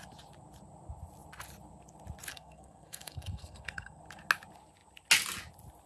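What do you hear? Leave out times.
Slime being handled by hand: sticky clicks and crackles from poking and pulling the slime, and a plastic slime tub being opened.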